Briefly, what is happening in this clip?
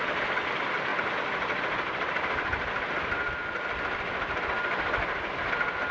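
A bulldozer at work, its steel crawler tracks clattering with a steady thin squeal over the engine noise.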